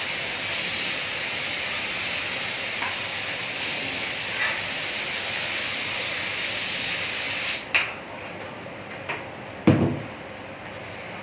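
Air-fed paint spray gun hissing steadily as paint is sprayed, then cut off suddenly about eight seconds in. A sharp click follows, then a small knock and a loud thump about ten seconds in.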